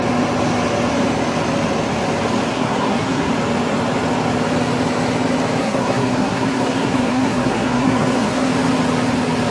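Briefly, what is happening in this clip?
Tractor-driven wheat thresher running steadily under load while straw is fed in: a loud, constant mechanical drone from the Al Ghazi tractor's diesel engine and the spinning threshing drum.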